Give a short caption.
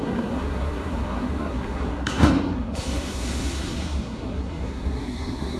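London Underground S Stock train at the platform.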